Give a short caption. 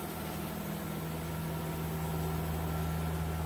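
Portable bandsaw sawmill's diesel engine running steadily while the band blade, which has some dullness, saws lengthwise through a cedar log.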